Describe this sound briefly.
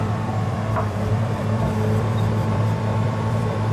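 Caterpillar 963C track loader's diesel engine running steadily as the machine pushes its bucket through sod and topsoil, with a few sharp metal clanks.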